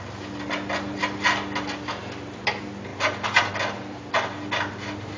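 A steel bolt being worked by hand through the holes of a steering brace and frame rail, rubbing and scraping against the metal with irregular sharp clicks.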